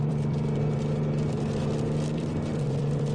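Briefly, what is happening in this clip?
Car engine running, heard from inside the cabin as the vehicle pulls away and drives.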